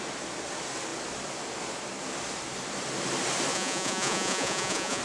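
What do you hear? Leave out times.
Seawater rushing and breaking along a cruise ship's bow as the ship moves under way.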